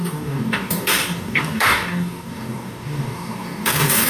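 Metal spoon and fork clinking against plates and a serving dish while serving food at a meal: a few sharp clinks, the loudest about two seconds in and a quick cluster near the end.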